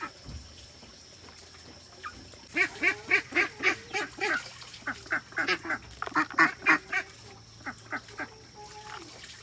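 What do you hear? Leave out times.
A flock of white domestic ducks quacking, in quick runs of short calls again and again.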